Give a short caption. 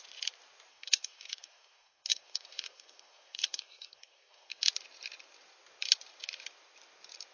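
Irregular light clicks, taps and scrapes of small-parts disassembly: a small screwdriver backing out screws, and the plastic lens optics and metal parts of an LED aquarium light being handled and set down.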